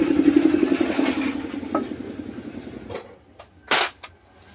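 Power impact wrench hammering a nut tight on the clutch side of a Hero Honda 100 cc engine. It rattles fast and evenly, fades and stops about three seconds in. A single sharp click follows about a second later.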